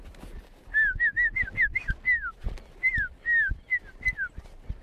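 A herder whistling a quick run of about a dozen short, falling notes to drive cattle, over the steady clop of a horse's hooves at a walk.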